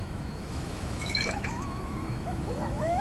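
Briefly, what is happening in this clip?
Domestic cat meowing softly.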